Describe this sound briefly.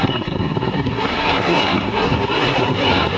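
Lockheed Martin F-22 Raptor fighters taxiing, their twin Pratt & Whitney F119 turbofan engines running at low power with a steady rumble and a high whine.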